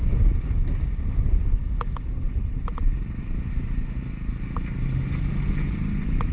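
Motorcycle engine running while riding along a road, under wind buffeting on the microphone, with a few faint brief high blips.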